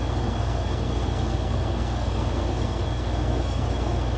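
Steady low mechanical hum at an even level throughout, with a faint high-pitched whine held over it.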